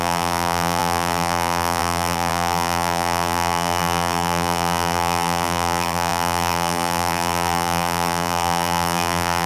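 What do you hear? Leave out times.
Automatic log cutting line running, its large circular saw and log conveyors making a steady machine noise.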